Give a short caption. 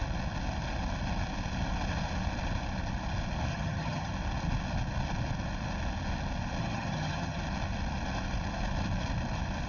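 Motorcycle riding at speed.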